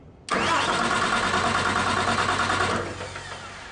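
Heavy-duty electric starter cranking a diesel engine, the starter under full cranking load. It cuts in suddenly about half a second in with a fast, even pulsing, runs for about two and a half seconds, then is released and spins down, fading toward the end. The engine does not start.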